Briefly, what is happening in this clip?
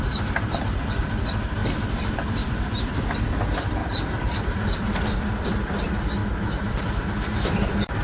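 A vehicle engine runs steadily in the background as a low rumble. Light metal clicks and clinks of hand tools on engine parts sound over it.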